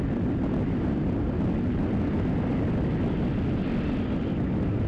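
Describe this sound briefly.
Motorcycle cruising along a winding highway: a loud, steady rush of engine and road noise with no change in pace.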